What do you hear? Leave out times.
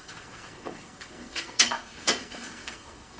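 Plastic vertical window blind slats rustling and clacking as they are pushed apart by hand.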